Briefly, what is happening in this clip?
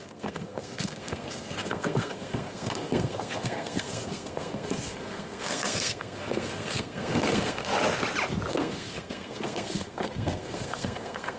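Plastic upper grille of a 2007–2011 Toyota Camry being pressed into the front bumper cover, its clips snapping into place with irregular clicks and scrapes, along with gloved hands rubbing on the plastic.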